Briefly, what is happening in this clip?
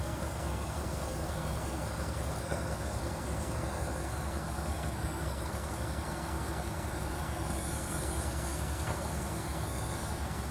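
Steady drone of heavy diesel machinery running on a pipeline spread.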